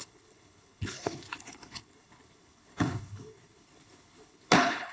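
Kitchenware being handled: three short clinks and knocks, about a second in, about three seconds in and near the end, each fading quickly.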